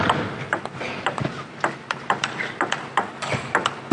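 Table tennis rally: the celluloid ball clicking sharply off the rackets and the table in quick alternation, about a dozen knocks over a few seconds.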